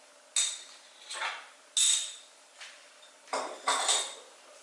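Small ceramic dishes and a spoon clinking and knocking as they are handled and set down: several sharp clinks, the loudest about two seconds in with a brief ring, and a quick cluster of knocks a little later.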